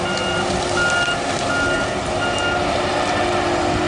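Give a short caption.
Tigercat LX830D feller buncher working, its diesel engine and spinning saw disc running steadily.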